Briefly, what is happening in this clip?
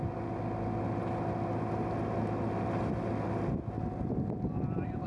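Small boat's engine running steadily at idle, a constant low hum, with irregular clicks and knocks over it.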